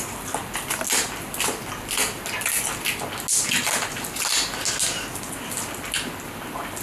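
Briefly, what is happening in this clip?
A boiled whole shrimp being peeled by hand: its shell crackles and snaps in a run of short, sharp clicks with wet squishes.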